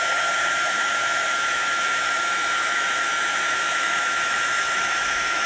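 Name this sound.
heat gun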